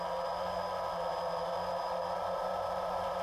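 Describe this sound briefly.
Steady whirring hum of the camera-carrying model aircraft's motor and propellers in flight, several steady tones over a noisy rush.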